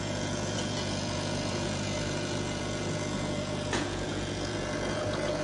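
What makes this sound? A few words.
coffee machine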